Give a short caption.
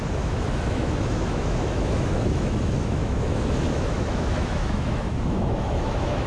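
Wind buffeting the action camera's microphone during a fast downhill ride on a ski slope, a steady heavy rumble that surges unevenly, with the hiss and scrape of sliding over packed snow.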